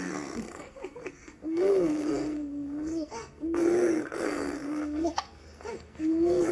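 A young baby cooing: four drawn-out, level vowel sounds, each about a second and a half long, with short pauses between.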